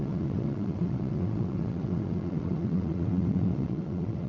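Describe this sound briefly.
Boeing 777-300ER's GE90-115B turbofan engines running at low taxi power, heard inside the passenger cabin as a steady drone.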